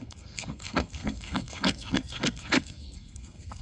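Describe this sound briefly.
Young goat chewing apple close to the microphone.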